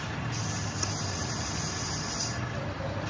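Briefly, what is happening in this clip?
Radio-controlled model excavator running: a steady low rumble that rises and falls in uneven pulses.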